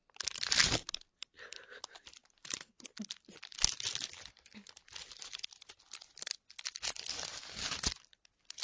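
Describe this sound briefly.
Crinkling and tearing of a food wrapper being handled and torn open, in irregular bursts of rustling.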